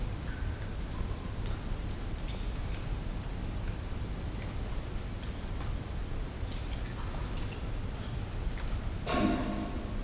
Saint Neot, Wielka Brytania - inside cavern
soundscape inside Carnglaze Cavern